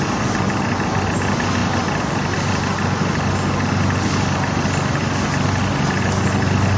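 Steady road traffic noise with a constant low hum, growing a little louder toward the end.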